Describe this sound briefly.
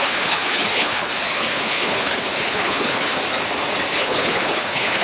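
Freight train's wagons rolling past, a steady, loud noise of steel wheels running on the rails.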